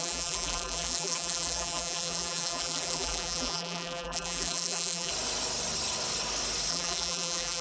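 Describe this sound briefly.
Wood lathe running while a hand-held turning tool cuts a spinning block of wood: a steady rasping of the cut over the lathe's motor hum.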